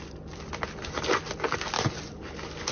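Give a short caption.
Clear plastic wrap crinkling and tearing as it is peeled off a vinyl pouch: faint, irregular crackles and rustles.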